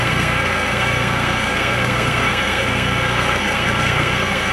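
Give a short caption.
Machinery running steadily.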